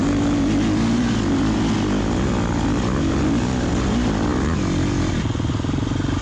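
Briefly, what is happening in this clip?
Enduro dirt bike engine running loud, its note rising and falling with the throttle as it is ridden off-road.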